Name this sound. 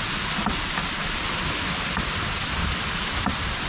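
frying pan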